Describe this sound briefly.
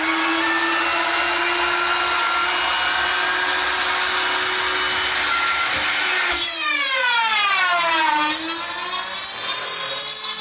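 CNC router spindle running at speed while its small bit mills an acrylic sheet: a steady high cutting noise over a constant whine.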